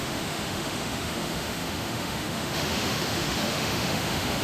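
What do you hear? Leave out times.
River floodwater rushing over a stepped weir and churning into white water: a steady, loud rush of falling water.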